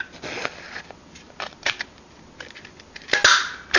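A paper corner punch pressed once, giving a loud sharp snap as it cuts a corner from a scrap of memo paper, a little before the end. Light clicks and paper handling come before it.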